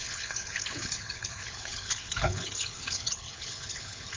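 Diced guanciale sizzling in a frying pan on a gas hob: a steady hiss with scattered small crackles and pops. A dull bump about two and a half seconds in.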